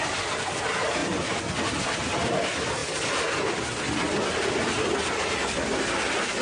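Pressure washer spraying water against the steel underside of a dump truck, a steady hiss of spray on metal.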